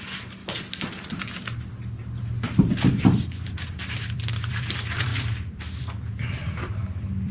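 Thin pages of a large Bible being leafed through and turned by hand: a run of short papery crackles and flips, over a low steady hum.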